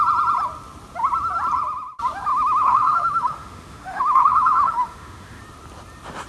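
Common loon tremolo calls: a rapidly wavering, yodel-like note repeated in about four phrases, each opening with a short rising note.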